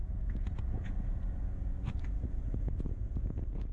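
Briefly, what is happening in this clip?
Wind buffeting the camera microphone, with a steady small-engine hum underneath and scattered sharp clicks.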